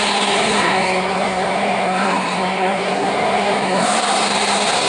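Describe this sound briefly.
A machine running steadily with a low hum, joined by a hiss that cuts out and comes back several times.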